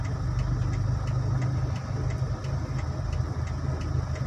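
Vehicle engine idling, a steady low hum heard from inside a stopped car's cabin, with a light, even ticking about three times a second.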